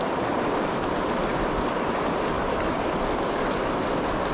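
Shallow mountain creek running over rocks: a steady, even rush of water.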